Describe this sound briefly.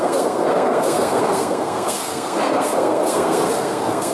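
Automated lumber stacking machinery running: a steady mechanical rumble of conveyors and drives.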